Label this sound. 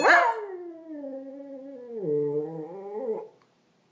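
dog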